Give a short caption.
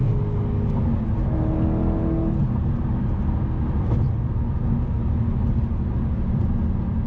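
BMW E92 M3's S65 4.0-litre V8 with a muffler delete, accelerating in rising pulls.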